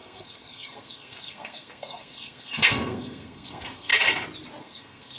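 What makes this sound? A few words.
chicken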